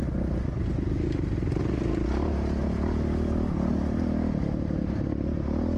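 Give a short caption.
Off-road trail motorcycle engine running steadily while riding, with a few brief knocks and scrapes along the way.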